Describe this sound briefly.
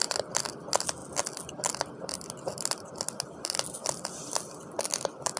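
Raw long-grain rice being chewed up close: a dense, rapid run of crisp crunches and cracks.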